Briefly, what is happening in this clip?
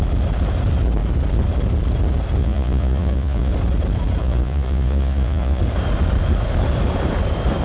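Storm wind buffeting the microphone: a steady, loud low rumble with an irregular flutter.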